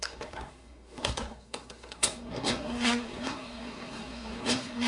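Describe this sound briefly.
Bosch Compact stand mixer: a few clicks and knocks as its head is lowered into the bowl.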